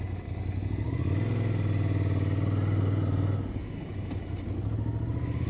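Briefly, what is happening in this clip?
Ducati Scrambler's air-cooled L-twin engine running under way at town speed, heard from on the bike.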